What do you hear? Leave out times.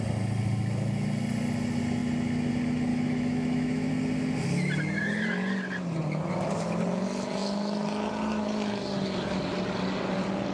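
A diesel pickup truck and a small hatchback racing on a drag strip.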